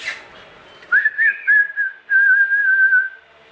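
A person whistling close to the microphone: a few short notes starting about a second in, then one longer, slightly wavering note held for about a second.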